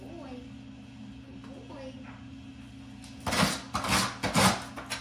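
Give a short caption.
Rasping scrapes on the sandpaper pad of a dog nail scratch board, in four short bunches of quick strokes, over a steady low hum.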